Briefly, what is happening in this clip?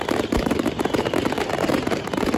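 Fireworks and firecrackers going off in rapid succession.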